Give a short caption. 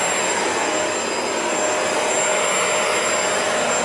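Bissell ProHeat 2X Revolution Pet Pro upright carpet cleaner running, its motor giving a loud, steady whine.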